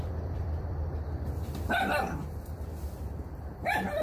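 A dog barks twice, once about halfway through and again at the very end, over a steady low rumble.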